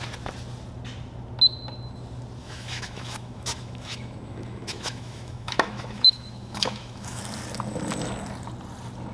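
Self-balancing two-wheeled scooter with a foot stepping around it: a steady low hum, scattered clicks and knocks, and two short high beeps about four and a half seconds apart.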